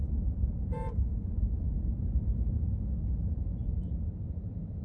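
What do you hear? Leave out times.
Steady low rumble of a moving vehicle on the road.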